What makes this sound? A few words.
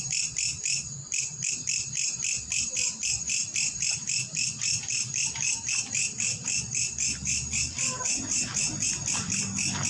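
cricket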